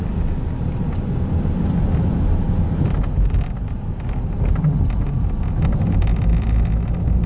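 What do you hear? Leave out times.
Steady low rumble of a car's engine and tyres on the road, heard from inside the moving vehicle's cabin.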